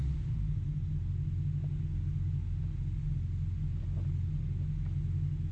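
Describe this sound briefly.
1948 Chrysler Town & Country's straight-eight engine idling steadily at an even pitch, heard from inside the cabin. A few faint clicks come and go over it.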